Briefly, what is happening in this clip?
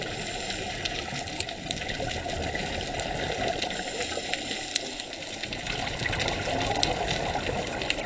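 Scuba diver breathing through a regulator underwater, heard through an action camera's waterproof housing.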